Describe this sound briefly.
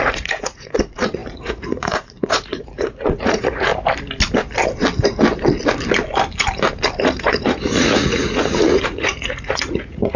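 Close-miked eating sounds: noodles in black-bean sauce slurped loudly from chopsticks.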